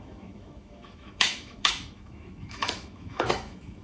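Scissors cutting into a thin plastic cup, four sharp snips as the blades bite through the plastic, starting about one and a half seconds in.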